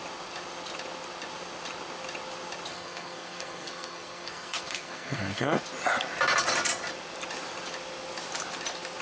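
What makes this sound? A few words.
room tone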